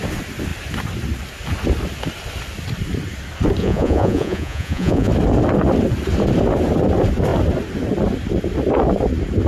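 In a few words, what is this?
wind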